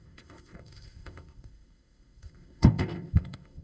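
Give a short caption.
Knocks, clicks and rattles of a landing net and gear against an aluminum boat's deck.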